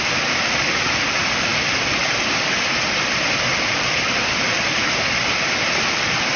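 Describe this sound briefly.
Small waterfalls spilling over rocks into a koi pond: a steady, unbroken rush of falling and splashing water.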